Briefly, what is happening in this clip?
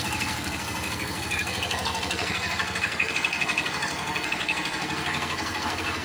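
An engine running steadily with an even, pulsing drone, with sugarcane juice pouring from a pipe and splashing into a metal tank.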